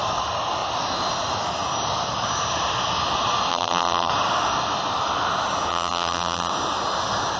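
Jet airliner engines heard at a distance, a steady rushing noise that swells slightly midway and again near the end.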